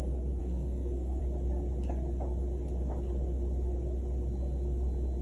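Steady low hum and rumble of an exam room's ventilation, with a faint steady tone above it and a few soft clicks about one and a half to two and a half seconds in.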